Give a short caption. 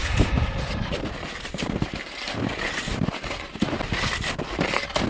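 Wide hunting skis crunching and scraping on a packed snowmobile track in a run of irregular strides, over a low wind rumble on the microphone.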